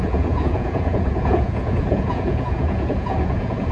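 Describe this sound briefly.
Chu-Kuang express passenger train running along the line, heard from its rear carriage: a steady rumble of wheels on the rails with a low hum and scattered faint clicks.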